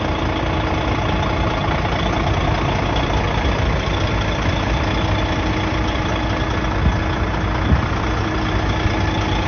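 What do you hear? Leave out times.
DAF XF 6x2 tractor unit's six-cylinder diesel engine idling steadily.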